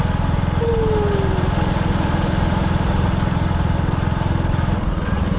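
Motorcycle engine running steadily while riding, with road and wind noise, heard through a helmet-mounted GoPro's built-in microphone.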